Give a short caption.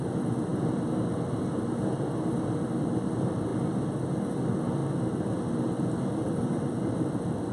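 Steady low hum and hiss of room tone, with no distinct events.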